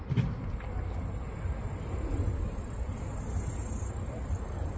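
A cricket trilling steadily at a high pitch, a little louder past the halfway point, over a low rumble. A single knock, like the microphone being bumped, about half a second in.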